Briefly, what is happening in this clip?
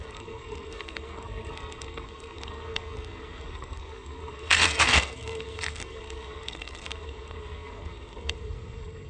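Wind buffeting the deck-mounted action camera and water rushing past a Nacra 500 catamaran's hulls under sail, a steady low rumble.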